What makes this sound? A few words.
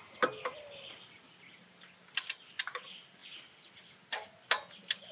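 torque wrench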